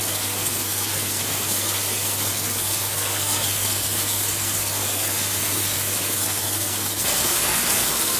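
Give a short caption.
Coconut milk and curry paste sizzling and bubbling in a pan while being stirred, over a steady low hum.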